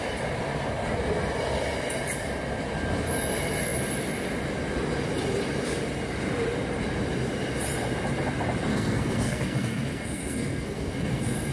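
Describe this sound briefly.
Freight train wagons rolling past close by: a steady heavy rumble of wheels on rail.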